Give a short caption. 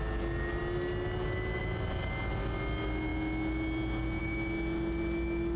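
Quest Kodiak's Pratt & Whitney PT6A turboprop engine starting: a whine that rises slowly in pitch as the gas generator spools up after light-off, over a steady low hum, with the propeller beginning to turn.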